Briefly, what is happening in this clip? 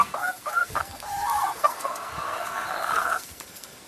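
New Hampshire hen clucking.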